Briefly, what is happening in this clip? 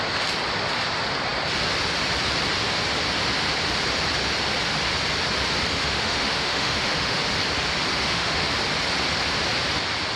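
Steady rush of flowing, falling water. Its tone changes abruptly a few times.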